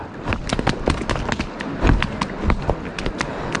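Irregular sharp clicks and knocks of footsteps and movement on a wet gravel riverbank, over faint flowing water.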